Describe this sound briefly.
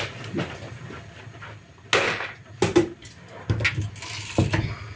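Crockery and containers being handled on a kitchen counter: scattered sharp clinks and knocks of porcelain coffee cups, saucers and plastic tubs as a coffee tray is set out.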